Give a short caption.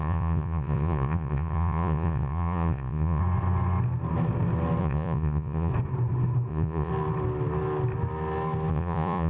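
Racing powerboat's engine running hard at high revs, heard on board over a rush of wind and water noise.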